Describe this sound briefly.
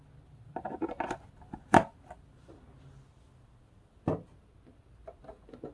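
Handling noise from a handheld phone: fingers scratching and rubbing on it in short bursts.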